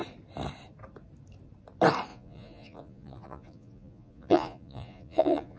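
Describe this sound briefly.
A toddler with a cold and a blocked nose making short coughs and snuffles while he eats, about nine separate short sounds scattered irregularly, with quiet between them.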